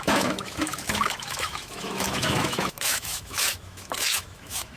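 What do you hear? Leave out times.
Water poured and trickling over boiled corn cobs in a metal bowl, with a few louder splashes.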